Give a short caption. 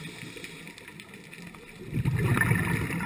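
Scuba regulator exhaust.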